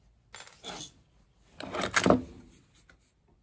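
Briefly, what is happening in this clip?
Hand tools worked on electrical cable at a workbench: a knife cutting the rubber sheath of a multicore cable, with handling rustles and light clicks.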